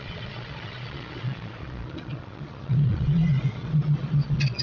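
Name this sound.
lathe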